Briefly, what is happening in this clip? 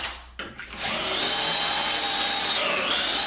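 Cordless drill boring dowel holes into a wooden board through the steel guide bushings of a doweling jig.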